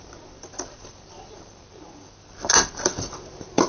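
Hole punch pressed down through a laminated paper sheet: one sharp snap about three-quarters of the way in, a few lighter clicks after it, and another click near the end.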